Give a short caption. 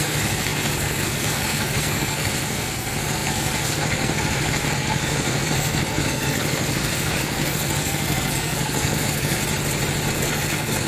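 Band sawmill running with its blade cutting lengthwise through a large log: a steady, loud mechanical drone.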